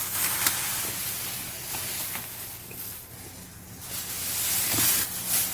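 Soft rustling of a pile of freshly pruned cannabis branches and fan leaves being handled, swelling and fading twice.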